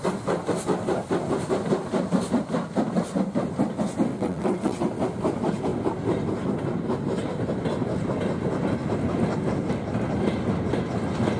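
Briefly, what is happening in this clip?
An LMS Ivatt Class 2MT 2-6-0 steam locomotive passes close by with fast, even exhaust beats.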